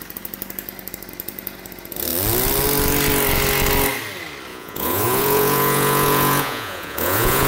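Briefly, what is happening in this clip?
Kioritz Echo RME260BA backpack brushcutter's 26cc two-stroke engine idling.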